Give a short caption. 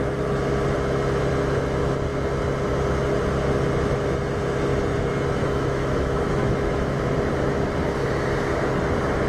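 Vespa scooter's engine running at a steady cruising speed under heavy wind and road rush.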